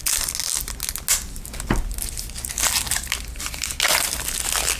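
Plastic shrink-wrap crinkling and tearing as a deck of game cards is unwrapped, with a sharp click about a second in.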